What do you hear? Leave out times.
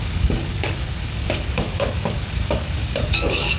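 Metal spatula stirring chopped vegetables in an aluminium pot.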